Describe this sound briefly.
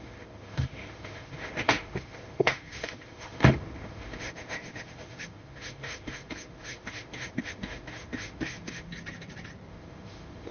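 Hand tools being handled at a repair bench: scattered light knocks and clicks, with stretches of fine rapid scraping.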